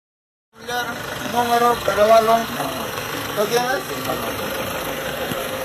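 After a short silence, an engine idles steadily while people's voices talk over it for the first few seconds.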